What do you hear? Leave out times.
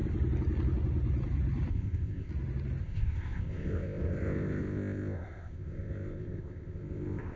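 Twin-turbo V8 of a 2017 Mercedes G63 AMG, with a Stage 2 Weistec tune and catless downpipes, pulling the truck up a dirt hill climb under load.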